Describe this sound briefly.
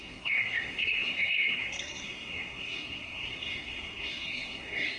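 Birds chirping and twittering.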